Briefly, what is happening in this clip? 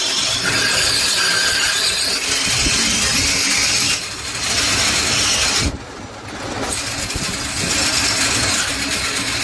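Metal lathe turning a cast aluminium basin tap body, the cutting tool shaving the spinning casting with a steady, hissy machining noise.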